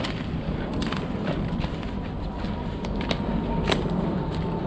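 Footsteps crunching through dead leaves and snapping twigs on a woodland floor, sharp irregular cracks over a steady low rumble of wind on the microphone.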